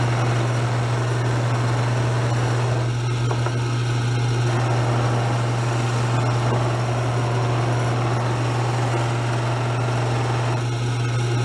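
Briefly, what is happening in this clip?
Electric bench buffer running with cloth buffing wheels.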